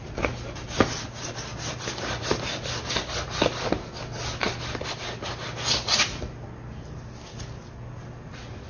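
White chalk scratching across black poster board in quick short side-to-side strokes, a rapid run of scrapes that stops about six seconds in.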